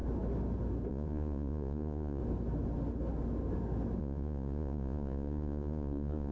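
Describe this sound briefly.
On-board running sound of a JR Shikoku 7000 series electric train, car 7007, an unrenovated unit with Hitachi GTO-VVVF control: a steady, loud rumble of wheels and running gear on the rails.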